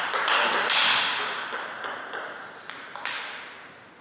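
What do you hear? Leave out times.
Table tennis rallies: the ball clicks in quick alternation off the paddles and the table, each hit ringing briefly in the room.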